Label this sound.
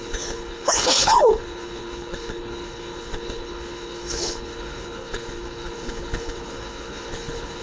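sneeze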